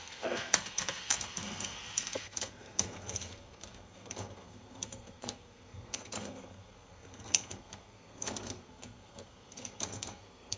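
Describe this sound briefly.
K'nex ball machine running: small plastic balls clicking and clattering along plastic track over the steady whir of its battery-driven lift mechanisms.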